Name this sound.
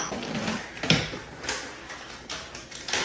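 plastic package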